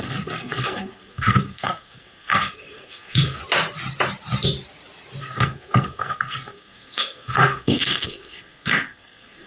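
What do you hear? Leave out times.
Rolling pin working paratha dough on a round wooden rolling board.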